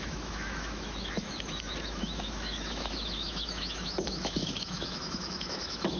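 Small birds chirping and twittering, with a quick trill of repeated notes about five seconds in, over a steady low hum. A few sharp knocks come partway through and near the end.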